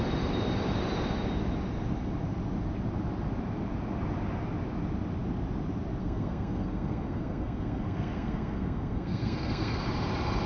Charleroi, Belgium - Industrial soundscape
Industrial soundscape near the Thy-Marcinelle wire-drawing plant. A worker unload metal scrap from a boat, and another worker is destroying a wall with an horrible drill. Not a very relaxing sound...